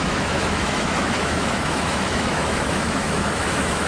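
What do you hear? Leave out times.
Steady rush of floodwater around a vehicle driving through water over the road.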